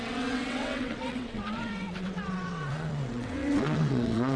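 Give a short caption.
Rally car engine, on a Honda Civic hatchback, revving hard, its pitch repeatedly climbing and dropping through gear changes and lifts off the throttle.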